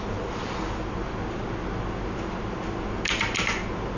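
Computer keyboard keys clicking: one faint click at the start, then a quick run of four or five clicks about three seconds in, over quiet room tone.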